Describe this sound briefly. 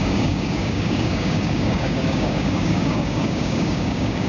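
Steady cabin noise of a jet airliner on its descent, heard inside the cabin by the window: a constant low rumble of the engines and the air rushing past.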